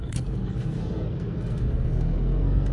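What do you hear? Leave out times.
Low, steady rumble of a car's engine and road noise heard from inside its cabin.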